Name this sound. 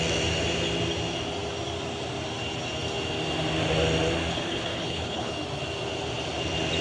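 vacuum cleaner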